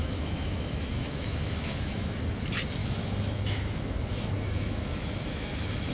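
Steady background ambience: an even hiss and low hum with a faint high steady whine, broken by a few short faint clicks.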